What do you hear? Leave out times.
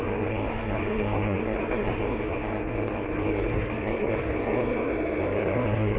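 Air King box fan running.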